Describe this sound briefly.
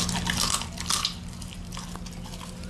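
German Shepherd dog chewing raw chicken, with irregular sharp crunches as it bites down, over a steady low hum.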